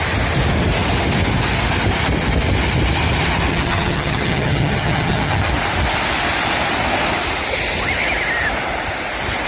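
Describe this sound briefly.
Small waves breaking and washing up a sandy shore.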